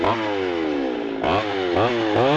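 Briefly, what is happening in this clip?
Vintage Pioneer P51 two-stroke chainsaw cutting through a thick log.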